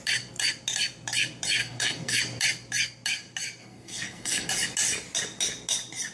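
A utensil scraping and tapping peanut butter out of a bowl, in quick repeated strokes about four a second, with a short pause about halfway.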